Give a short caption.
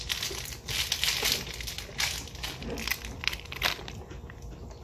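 Plastic candy wrappers crinkling and rustling as they are handled, in irregular crackly bursts.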